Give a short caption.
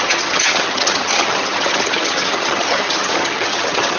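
A steady crackling hiss.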